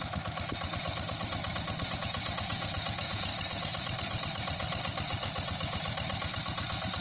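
Walk-behind two-wheel hand tractor's single-cylinder diesel engine running steadily with a rapid, even chugging as it tills a rice paddy. A single sharp click sounds just under a second in.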